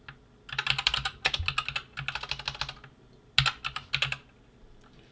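Typing on a computer keyboard in quick runs of keystrokes, broken by short pauses: one long run in the first half and a shorter one a little past the middle.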